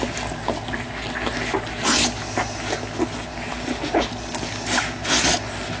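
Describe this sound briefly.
Week-old puppies nursing from their mother: soft, irregular suckling and mouth noises.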